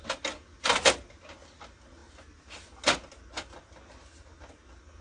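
Plastic clicks and knocks from an office printer's covers and parts being handled and worked on, a few separate sharp knocks with the loudest pair about a second in.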